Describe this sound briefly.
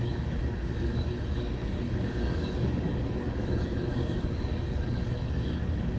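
A freight train's tank cars rolling past close by: a steady rumble of steel wheels on rail with a high, steady squeal from the wheels and the odd click from the rail joints.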